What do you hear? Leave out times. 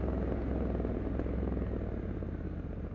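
Honda Africa Twin 1100's parallel-twin engine heard while riding.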